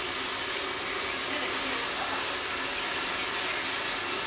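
Steady rush of water from a salon shampoo basin's hand sprayer, rinsing hair and splashing into the basin.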